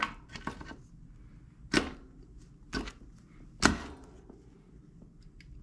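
Bicycle crank arm being fitted onto the bottom bracket spindle: five or so sharp metal clicks and knocks, spaced out, the loudest a little past the middle.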